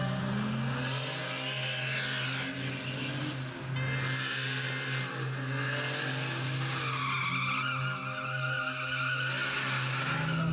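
Turbocharged 800 hp BMW M3 sliding with its tyres squealing and skidding over the engine note. The engine revs up near the end.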